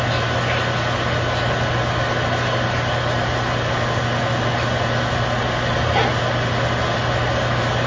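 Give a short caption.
Microwave oven running: a steady low hum with fan noise.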